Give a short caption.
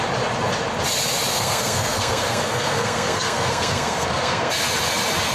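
Passenger train running through a station: steady rumble of wheels on the track.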